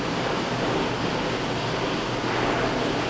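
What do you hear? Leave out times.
A steady, even hiss of background noise with no distinct events in it.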